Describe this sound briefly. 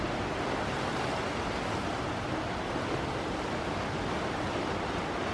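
Rushing, churning water in a river rapids ride's channel, a steady even rush.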